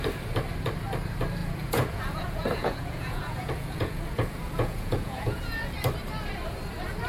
New Taipei City, Taiwan - Traditional markets
6 November 2012, ~11:00